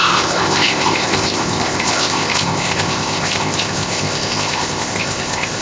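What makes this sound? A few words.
sipping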